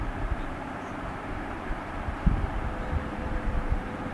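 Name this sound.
background noise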